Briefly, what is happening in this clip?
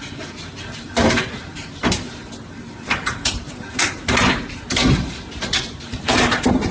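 Cat scrabbling and clambering on a microwave and an open kitchen cabinet.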